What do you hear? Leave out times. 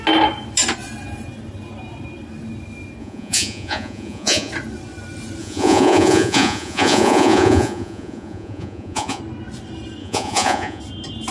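Steel kitchen pots and containers clinking and knocking against each other and the stove.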